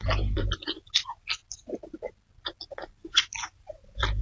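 Close-miked wet chewing and mouth smacking of a person eating rice and side dishes, with many short sharp clicks. A few brief low rumbles come at the start, about half a second in and near the end.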